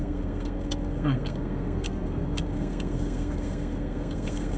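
Steady hum of a car's idling engine heard inside the closed cabin. A few light crackles of plastic bags and chewing on fried tofu balls sound over it.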